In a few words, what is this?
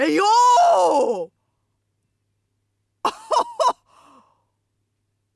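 woman's voice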